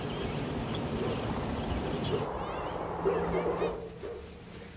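Countryside ambience: scattered bird chirps and a short, high, steady trill over an even outdoor hiss. After about two and a half seconds it drops away to quieter room tone.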